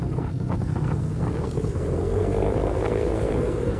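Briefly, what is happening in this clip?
Honda PCX 150 scooter's single-cylinder engine running underway, with wind buffeting the microphone.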